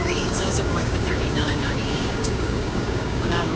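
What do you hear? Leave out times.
A loud, steady low rumble of machinery noise, with faint voices in the background.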